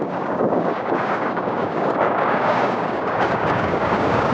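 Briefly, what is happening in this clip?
Engine of a first-generation Mazda MX-5 working under load as the car crawls over grass, mixed with wind buffeting the microphone.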